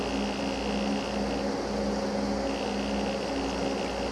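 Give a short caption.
Steady low electrical hum.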